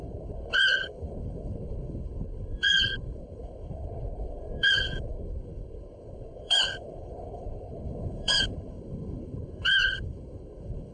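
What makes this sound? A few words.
musk deer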